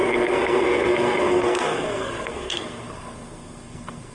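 KitchenAid tilt-head stand mixer running at low speed with the paddle beating thin batter. A little under two seconds in it is switched off with a click, and the motor hum slides down in pitch and fades. A few light clicks follow near the end as the mixer head is tilted up.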